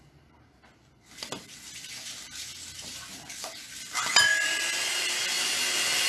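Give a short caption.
Electric hand mixer beating butter and powdered sugar in a bowl.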